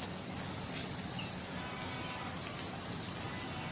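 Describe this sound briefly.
Insects chirring steadily in one continuous high-pitched drone.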